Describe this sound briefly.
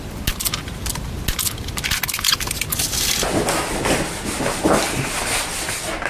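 A series of sharp, irregularly spaced clicks and knocks.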